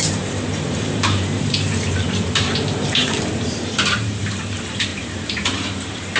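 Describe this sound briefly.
Hot cooking oil in a wok crackling, with oil pouring and dripping back through a wire mesh strainer as fried batter crumbs are lifted out. Short sharp crackles come irregularly over a steady low hum.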